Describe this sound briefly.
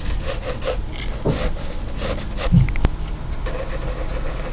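Pencil sketching on drawing paper: repeated short scratchy strokes, picked up close by a microphone clipped near the drawing hand.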